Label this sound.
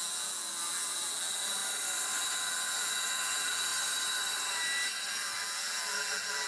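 circular saw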